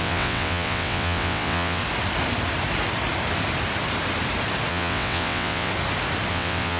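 Steady rain falling on dense leafy trees, an even hiss with one sharper drop about five seconds in.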